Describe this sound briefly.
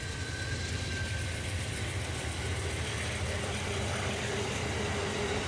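Amtrak passenger train passing at speed, its locomotive's multi-chime air horn sounding a long blast, a short blast and another long blast over the rumble and clatter of the cars.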